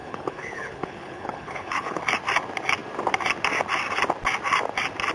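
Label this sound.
footsteps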